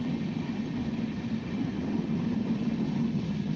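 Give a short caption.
Indian Railways LHB passenger coaches rolling past on the adjacent track: a steady, unbroken rumble of wheels on rail.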